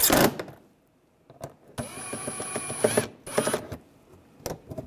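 Cordless impact driver running in short bursts to drive in and tighten bolts: a burst ending about half a second in, a longer one from about two to three and a half seconds in, a brief one after it, and a few clicks near the end.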